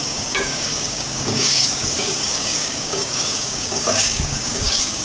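Chicken, tomato and spice masala sizzling steadily in a steel pot, with a few soft scrapes as a wooden spatula stirs it against the pot.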